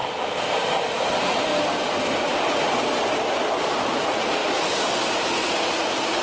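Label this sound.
train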